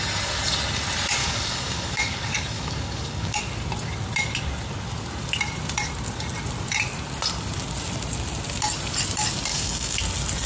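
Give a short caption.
Oil heating in a wok with scattered clicks and ticks.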